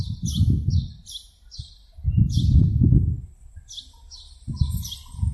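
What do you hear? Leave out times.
Small birds chirping in quick repeated calls, over irregular gusts of wind buffeting the microphone.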